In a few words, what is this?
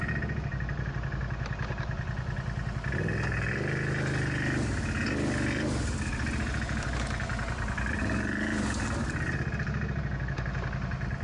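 engine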